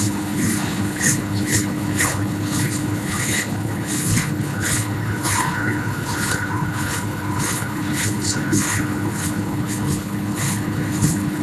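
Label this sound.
dog brush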